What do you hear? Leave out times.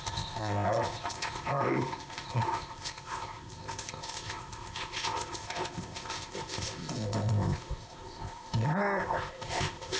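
German shepherds playing rough together, with growls and a few short barks.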